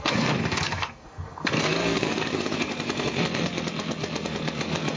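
Komatsu Zenoah G4K 43cc two-stroke petrol strimmer pull-started cold on full choke: one pull of the recoil starter, then about a second and a half in the engine catches and runs steadily.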